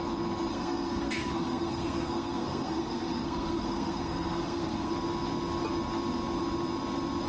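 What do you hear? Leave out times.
Overhead laboratory stirrer motor running at a steady speed while slurry is mixed into latex binder during the letdown stage of making latex paint. A few faint clicks sound over it.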